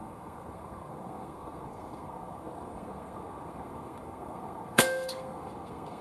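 Air Arms S410 pre-charged pneumatic air rifle firing once about four and a half seconds in: a single sharp crack followed by a short metallic ring.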